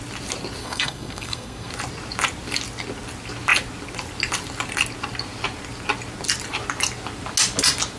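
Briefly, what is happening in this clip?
Close-up sounds of a person biting and chewing a biscuit, with many small wet mouth clicks and smacks.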